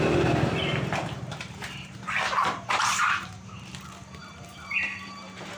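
A few sharp clicks and knocks a couple of seconds in as a wooden front door is unlocked and swung open, then a short bird chirp near the end.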